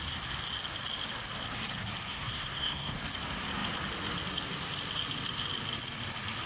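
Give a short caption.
Garden hose-end sprayer jetting a wide fan of water and insecticide against wooden siding and the ground: a steady loud hiss with a high whistling tone running through it.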